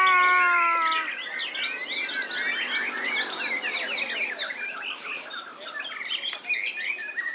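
Many caged songbirds singing at once, a dense overlapping mix of quick chirps, trills and whistled glides. It opens with a long held call, falling slightly in pitch and lasting just over a second.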